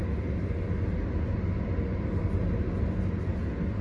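Steady low rumble of a car driving on the road: tyre and engine noise.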